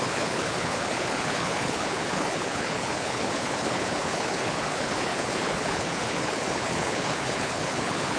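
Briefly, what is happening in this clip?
Steady rush of water pouring over an old mill dam spillway, an even, unbroken hiss-and-roar of falling water.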